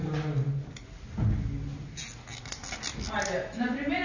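Low, indistinct male muttering, broken about halfway through by a quick run of small sharp clicks as the fibre-splicing parts and tools are handled.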